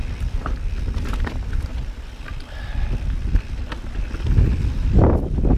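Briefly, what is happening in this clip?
Santa Cruz Bronson mountain bike being ridden along a dirt trail: wind buffeting the microphone in gusts over a steady rumble of tyres on the ground, with scattered sharp clicks and rattles from rocks and the bike.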